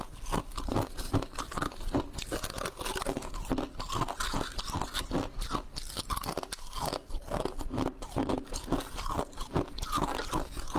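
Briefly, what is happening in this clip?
A person biting into and chewing chunks of freezer frost, close to a clip-on microphone: a dense, rapid run of loud crisp crunches.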